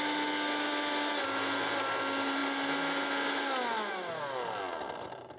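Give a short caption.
Electric mixer grinder with a stainless steel jar running at full speed, grinding tomato into a wet paste: a loud steady motor whine.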